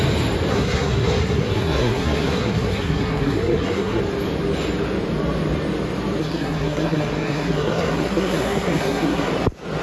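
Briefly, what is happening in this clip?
Toei Oedo Line linear-motor subway train pulling into an underground platform and braking to a stop: a continuous rumble of wheels and running gear with a motor whine whose pitch shifts as it slows.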